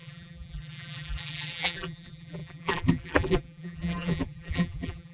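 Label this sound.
handling noise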